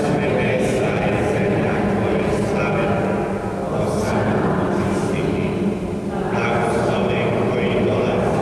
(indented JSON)
{
  "title": "Sankt Sebastian, Ackerstraße, Wedding, Berlin, Deutschland - St. Sebastian, Ackerstraße, Berlin - Croatian mass",
  "date": "2006-01-10 17:04:00",
  "description": "St. Sebastian, Ackerstraße, Berlin - Croatian mass. Priest and believers. [I used an MD recorder with binaural microphones Soundman OKM II AVPOP A3]",
  "latitude": "52.54",
  "longitude": "13.38",
  "altitude": "40",
  "timezone": "Europe/Berlin"
}